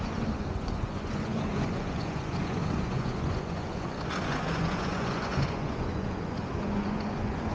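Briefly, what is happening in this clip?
Inline skate wheels rolling over pavement, a steady rumble mixed with wind buffeting the microphone.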